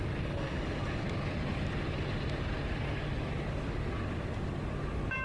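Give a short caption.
Metro-North commuter train rolling away along the track, a steady rumble of wheels on rail.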